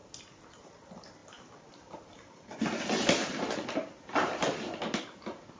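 Foil snack bag crinkling and rustling as it is handled, in a crackly stretch of a few seconds starting about three seconds in, after a few faint clicks.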